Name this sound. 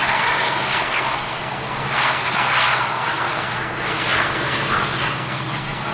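engine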